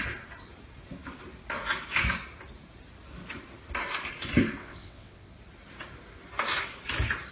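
A cat sliding down wooden stairs on its back, a step at a time: four bouts of fur rustling and rubbing on the wood about two seconds apart, each with short high squeaks and a soft thump as the cat drops onto the next step.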